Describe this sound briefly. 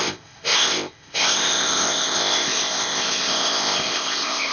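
Ryobi RPD18C 18V brushless combi drill in low gear with a nut driver, driving a large coach screw into wood.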